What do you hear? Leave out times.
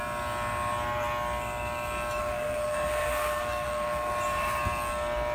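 Corded electric hair clippers running with a steady buzz as they shave a head down to the scalp.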